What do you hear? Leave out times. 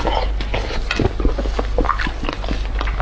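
Close-miked eating of a vegetable sausage stuffed with glass noodles and shredded vegetables: repeated wet bites, crunching and chewing.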